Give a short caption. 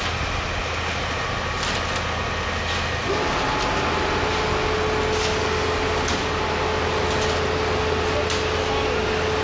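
Concrete boom pump running during a pour: a steady low engine drone.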